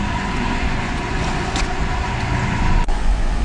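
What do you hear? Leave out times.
A Cruisers Yachts 50 Cantius motor yacht running past under power: a steady engine drone with the rush of its wake, heavy in the low end.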